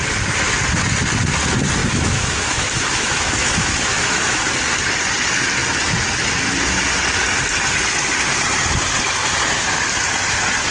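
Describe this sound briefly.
Water pouring steadily from a stainless steel spillway into a pond: a continuous splashing hiss.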